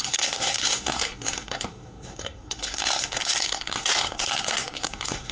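Plastic cellophane wrapper of a 2020-21 Panini Prizm basketball card cello pack crinkling as hands squeeze and tear it open. There is a lull about two seconds in, then the crinkling gets louder and denser.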